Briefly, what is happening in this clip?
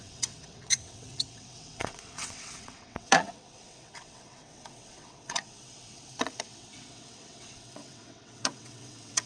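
Scattered sharp clicks and small knocks of a screwdriver working the tail-light mounting screws and of the plastic tail-light housing being pulled free, with a few short scraping rustles, over a steady low hum.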